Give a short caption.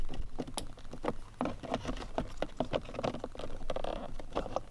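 Hard plastic centre-console trim clicking and rattling in irregular taps as a hand presses and wiggles it. The console's front clips are broken and bent, so it shifts and knocks when pushed.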